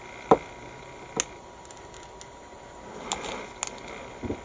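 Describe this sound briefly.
Small grey plastic model-kit parts being handled and test-fitted together by hand.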